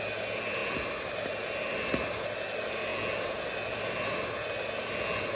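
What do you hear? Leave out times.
Electric hand mixer running steadily, its twin beaters whirring through a runny egg mixture in a bowl, over a steady motor whine.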